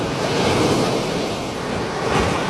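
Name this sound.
waves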